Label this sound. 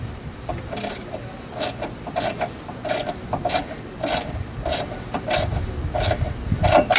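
ratchet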